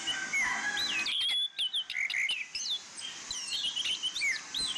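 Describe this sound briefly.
Caged orange-headed thrushes singing: a dense stream of fast, varied chirps and warbled phrases, several birds overlapping.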